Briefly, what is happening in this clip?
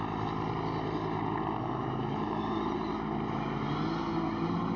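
Rally car engines running hard on a gravel special stage.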